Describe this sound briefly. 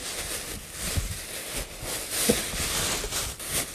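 Large plastic packing bag crinkling and rustling as it is worked back off a printer in its cardboard box.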